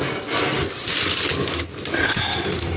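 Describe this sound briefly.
Fujitsu Siemens Scaleo X PC case rubbing and scraping against the sides of its cardboard shipping box as it is worked out by hand, with crumpled packing paper rustling.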